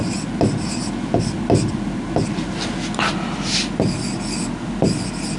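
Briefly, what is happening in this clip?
A pen writing by hand on a board.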